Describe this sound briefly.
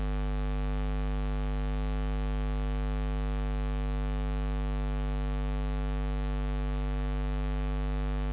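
Steady electrical mains hum with a faint hiss and nothing else, unchanging throughout.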